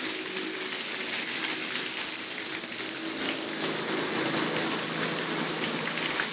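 Water pouring from an overhead hopper onto a man and the concrete floor below: a steady hissing splash, with a faint machine hum underneath.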